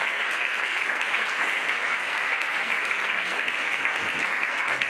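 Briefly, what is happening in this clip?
Audience applauding steadily.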